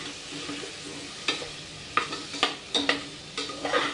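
A metal spoon stirring and scraping potatoes and masala in a pressure cooker, giving several irregular sharp clinks against the pot's side over a faint sizzle of the oil.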